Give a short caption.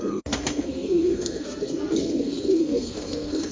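Domestic pigeons cooing, many birds overlapping in a continuous low warbling murmur, with scattered short clicks.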